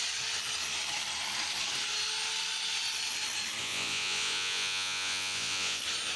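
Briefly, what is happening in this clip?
Steady machine noise, a continuous high hiss with a faint wavering hum, unbroken throughout.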